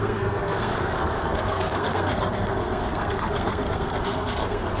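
Baitcasting reel being cranked steadily to retrieve the line, a faint mechanical whir with light scattered clicks over a steady background hiss.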